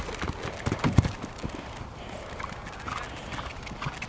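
A horse's hooves beating on a sand arena as it canters past, close and loud for the first second or so, then fainter as it moves away.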